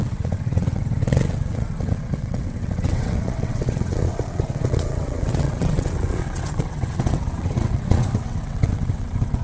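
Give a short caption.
Trial motorcycle engines running at low revs, blipped up and down a few times.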